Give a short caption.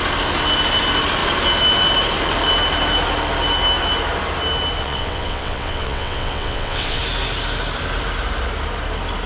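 A diesel multiple unit idles at the platform with a steady low engine drone.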